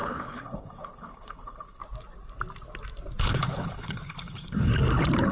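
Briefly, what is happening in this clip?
Muffled underwater water noise picked up through a diving camera's housing.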